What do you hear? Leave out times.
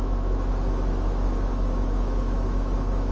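Steady droning hum of an idling engine, with a deep low rumble and several steady higher tones that do not change.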